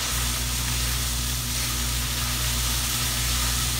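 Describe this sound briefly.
Spiced cauliflower rice mixture sizzling steadily in a frying pan on the stove, with a low steady hum underneath.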